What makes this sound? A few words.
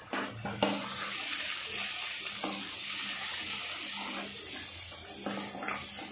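frying food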